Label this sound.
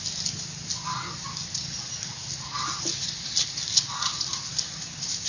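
chicken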